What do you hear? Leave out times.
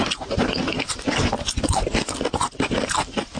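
Close-miked chewing: continuous wet, crackly crunching and mouth sounds of someone eating a mouthful of food, with many small clicks.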